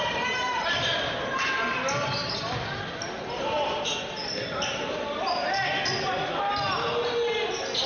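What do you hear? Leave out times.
Basketball game in a gym: the ball bouncing on the hardwood amid indistinct voices of players and spectators, echoing in the large hall.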